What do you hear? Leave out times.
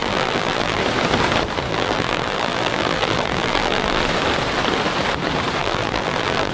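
Steady rain falling, with many close individual drops striking.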